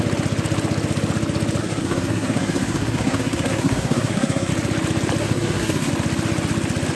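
Small boat motor running steadily while underway, a fast, even putter at a constant pitch.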